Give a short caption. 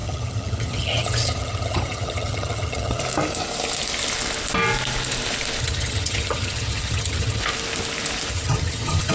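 Eggs frying in a pan with a steady sizzle.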